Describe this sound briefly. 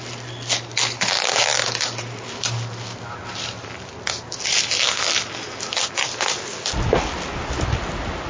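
Kitchen food-preparation handling sounds.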